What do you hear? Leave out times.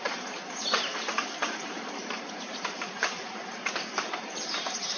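Hummingbirds' short, high chip calls and ticks, scattered irregularly, over a faint steady hum.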